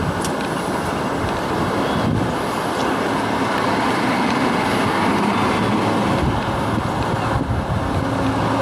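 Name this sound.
wind noise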